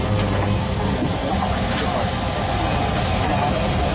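Steady airliner cabin noise, an even rushing hum, with a single short click about two seconds in.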